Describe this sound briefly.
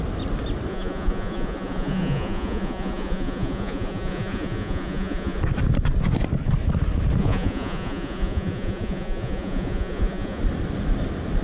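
Steady rush of fast-flowing river water with wind on the microphone.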